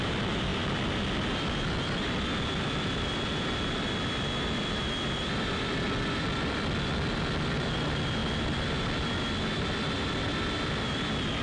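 Syma X5C quadcopter's four small brushed motors and propellers in flight, a loud, steady high whine picked up right next to the rotors by the drone's own camera.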